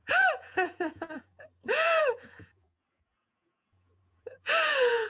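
A woman's high-pitched squeals and gasps of laughter: long arching cries about half a second, two seconds and five seconds in, with short quick bursts of laughter after the first and last.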